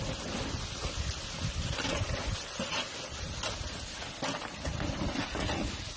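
Chicharrones (pieces of pork skin and fat) frying in their own rendered lard in a metal tub over a wood fire: a steady sizzle with scattered sharp clicks, the loudest about four seconds in.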